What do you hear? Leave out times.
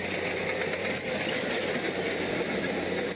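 Crawler bulldozer working: its diesel engine runs steadily under load while its steel tracks clatter, and the engine note shifts in pitch several times.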